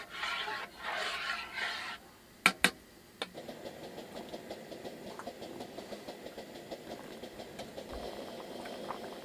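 A pot of tteokbokki simmering on a camp stove: a steady low bubbling with many small pops. Near the start there are two seconds of rough scraping as it is stirred, then two sharp clicks.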